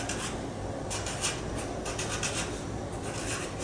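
Black felt-tip marker writing letters on paper: a run of short strokes in quick groups, separated by brief pauses.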